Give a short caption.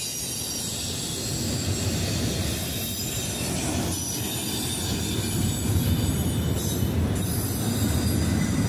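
Train cars rolling past with their wheels squealing in several high, steady tones over the rumble, with occasional clacks.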